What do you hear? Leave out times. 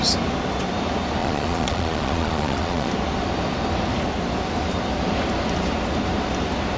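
Tour coach cruising on a motorway, heard from inside the cabin: a steady low rumble of engine and tyres on the road, with a faint steady hum.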